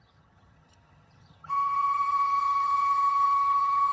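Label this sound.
steam whistle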